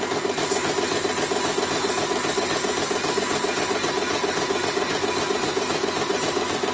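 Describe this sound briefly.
CNY E900 computerised embroidery machine stitching out a design, its needle running at a steady fast rhythm while the embroidery unit moves the hoop.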